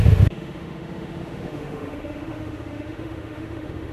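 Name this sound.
motorcycle engine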